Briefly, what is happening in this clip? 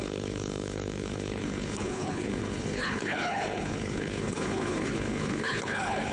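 A long tennis rally on a grass court.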